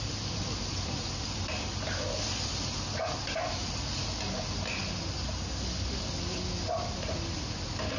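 Wooden spatula stirring chayote strips and prawns in a nonstick wok, with about seven sharp knocks against the pan, over a steady frying sizzle.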